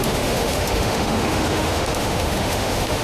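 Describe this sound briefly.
Wood fire in a stove crackling, with scattered sharp pops over a steady rain-like hiss.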